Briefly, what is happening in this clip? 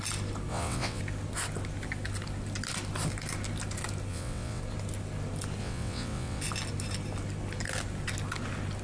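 A dog crunching and chewing dry kibble, a long run of sharp, irregular crunches, over a steady low hum.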